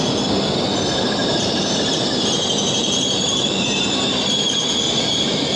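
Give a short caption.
E7 series Shinkansen train rolling slowly past into the station platform, a steady rumble of wheels on rail.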